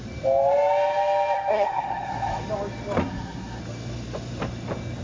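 Steam locomotive whistle sounding once for about two seconds, a chord of several steady notes, the departure signal as the train gets away. A few sharp clanks follow.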